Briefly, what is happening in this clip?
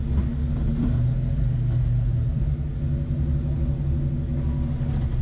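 Jeep Cherokee XJ's engine and drivetrain heard from inside the cab, running steadily at low speed with a deep rumble. A few light clicks and rattles come and go.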